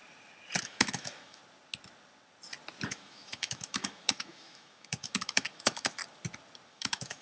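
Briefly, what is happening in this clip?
Typing on a computer keyboard.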